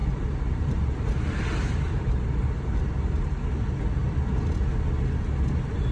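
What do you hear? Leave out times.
Car cabin noise while driving slowly on a wet road: a steady low rumble of road and engine.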